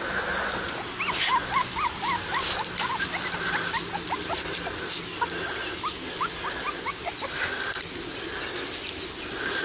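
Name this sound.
puppy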